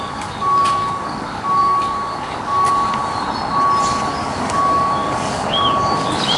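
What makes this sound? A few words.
crossing bell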